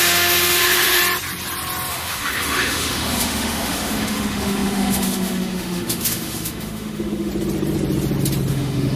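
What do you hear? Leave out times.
Supercharged Coyote 5.0 V8 of a 1979 Ford Fairmont drag car on low boost, heard from inside the cabin. It idles steadily on the line.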